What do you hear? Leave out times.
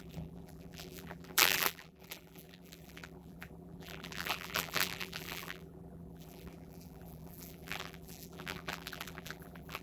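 Plastic zip-top freezer bag crinkling and rustling as a raw steak is slid into it and the bag is pressed and zipped shut by hand.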